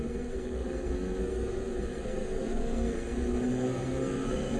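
Axminster AH1218VS midi lathe's variable-speed motor and belt drive running with no workpiece, its hum slowly rising in pitch as the speed is turned up. Very smooth and quiet.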